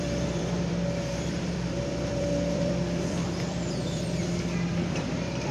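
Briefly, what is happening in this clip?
Kobelco SK140 hydraulic excavator's diesel engine running steadily as it swings and lowers its arm and bucket.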